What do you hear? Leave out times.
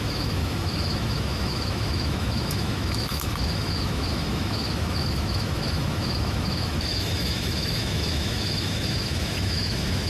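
Tropical forest ambience: an insect chirping in a high, even pulse over a steady hiss.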